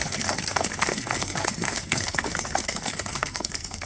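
A crowd applauding: a dense, steady run of handclaps.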